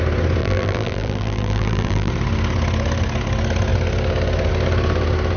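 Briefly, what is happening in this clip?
Small boat's motor running steadily under way, with the hiss of water rushing past the hull.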